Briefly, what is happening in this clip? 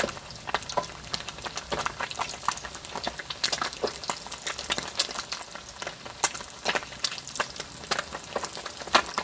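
Whole salted silver barb deep-frying in hot oil in a steel wok.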